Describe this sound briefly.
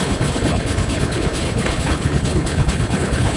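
Konark Express coaches running on the track as the train pulls out of a station, heard from the open coach door: wheels clacking over rail joints with a steady rumble. The noise grows louder as the train picks up speed.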